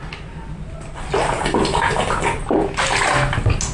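Water being drunk from a plastic bottle: a run of quiet gulps and sloshes, starting about a second in.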